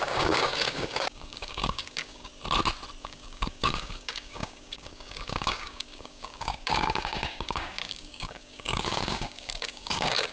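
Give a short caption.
Close-up bites and chewing of hard chunks of freezer frost: many sharp, irregular crunches, one after another, as the frost is bitten off and ground between the teeth.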